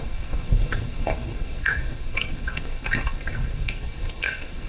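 Silicone spatula stirring water and vegetable glycerin in a glass measuring cup: faint, irregular small drips, sloshes and light ticks.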